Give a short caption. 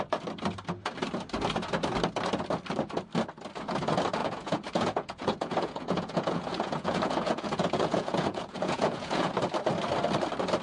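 Hail drumming on a car's roof and windscreen, heard from inside the car.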